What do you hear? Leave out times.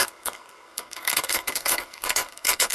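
Small hand cutters snipping and snapping bits of plastic support material off a 3D-printed part: an irregular series of faint, sharp clicks and snaps.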